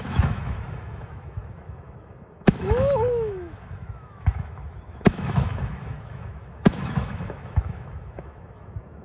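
Aerial firework shells bursting overhead: four loud bangs about two to three seconds apart, each trailing off, with fainter pops and crackle between them.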